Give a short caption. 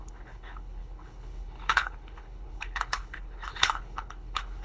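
Irregular clicks and knocks of hard plastic as a hand handles a cat food puzzle toy, pressing on its rings and clear treat cups.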